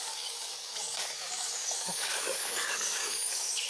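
Forest ambience: a steady high insect hiss with a few short, high-pitched sliding chirps and sharp clicks about midway.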